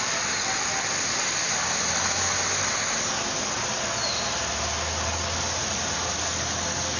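Heavy rain falling on a flooded street, a steady hiss, while motor vehicles drive through the standing water. A low engine hum from a passing truck or bus comes in about halfway through.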